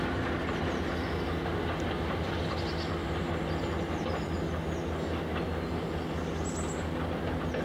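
Train running on the rails: a steady rumble with a few faint clicks, one sharper click near the end.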